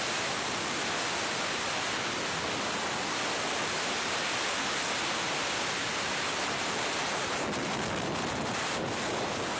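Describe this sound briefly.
Bura, a gale-force katabatic wind, blasting straight onto a phone's microphone: loud, steady wind noise with no letup.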